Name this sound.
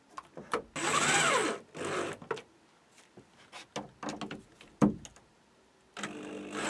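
drill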